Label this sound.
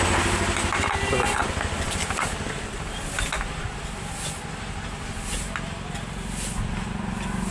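vehicle engine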